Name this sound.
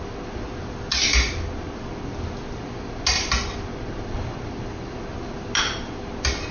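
spoon and pan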